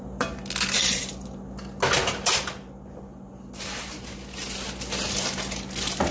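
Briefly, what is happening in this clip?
White chocolate chips scooped from a plastic bag with a plastic measuring cup and poured into a glass bowl, clattering into it in several pours, with the bag crinkling. A faint steady hum runs underneath.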